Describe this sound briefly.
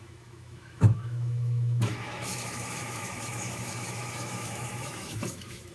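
Haier top-load washing machine agitating the wash in a repeating cycle.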